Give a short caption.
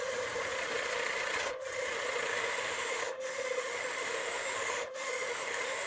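A hand-held turning tool cutting into a wooden blank spinning on a wood lathe: a continuous loud scraping hiss over a steady tone.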